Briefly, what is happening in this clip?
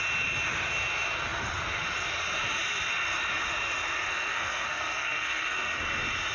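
Rear-mounted twin turbofan engines of a Cessna Citation 560XL business jet running at taxi power.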